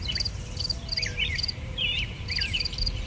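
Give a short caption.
Woodland ambience: an insect chirping in a fast, even pulse, with birds giving many short sweeping calls over it and a steady low rumble underneath.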